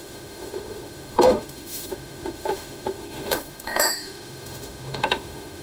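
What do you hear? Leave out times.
Spanner clicking and clinking against the spark plug and the engine top of a Victa Power Torque lawnmower as the spark plug is loosened and taken out. There are a few separate sharp metal clicks.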